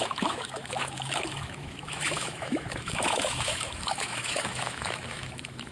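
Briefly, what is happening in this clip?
A hooked largemouth bass thrashing at the surface of the water as it is fought to the bank: a run of irregular splashes and sloshes.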